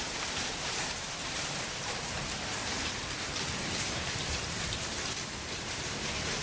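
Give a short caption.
Heavy rain falling steadily on tiled paving and garden plants.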